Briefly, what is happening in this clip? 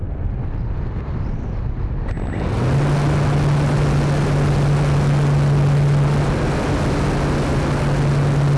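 Electric motor and propeller of a Radian powered glider.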